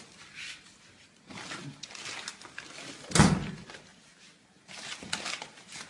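Plastic bags and cloth wrapping rustled and handled, with one loud thump about halfway through.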